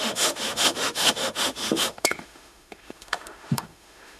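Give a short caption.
Hand saw cutting through a dead branch with quick, even back-and-forth strokes.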